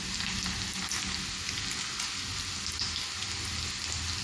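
Minced-chicken kababs shallow-frying in oil in a non-stick pan on a low flame: a gentle steady sizzle with scattered small pops and crackles.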